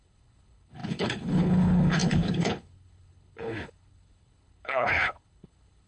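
A man sliding down a narrow chute: a noisy sliding sound of about two seconds, then two short grunts from his voice as he comes down and lands.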